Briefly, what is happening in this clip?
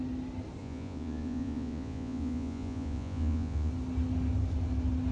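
Interior of a Siemens S200 light-rail car in motion.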